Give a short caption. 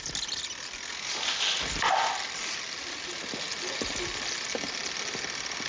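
Reel-to-reel tape deck being worked by hand: a steady whirring hiss of tape spooling.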